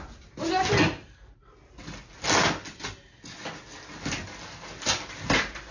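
Indistinct talk, with a few short knocks and rustles in between.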